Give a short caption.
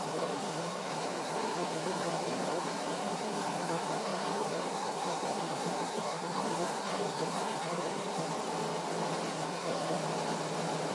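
Diesel injection-pump calibration test bench running steadily, driving an Isuzu 4JB1 injection pump.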